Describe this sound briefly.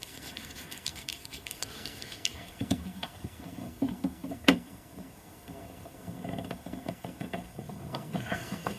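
Handling noises: irregular small clicks, taps and scrapes as a plastic diesel fuel tank and its fittings are handled and screwed to a wooden board with a hand screwdriver, with a few sharper knocks.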